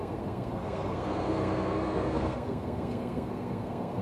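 Semi truck's engine and road noise heard inside the cab while driving, a steady drone. A hum in it steps down in pitch about two and a half seconds in.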